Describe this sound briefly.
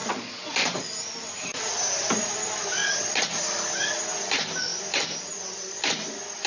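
Pneumatic nail gun firing nails into wooden chair slats.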